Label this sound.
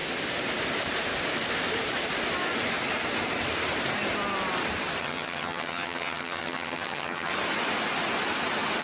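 rain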